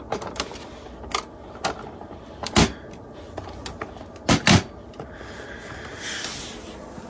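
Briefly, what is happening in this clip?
Plastic lash-tray cases and storage bins being handled: scattered clicks and clacks.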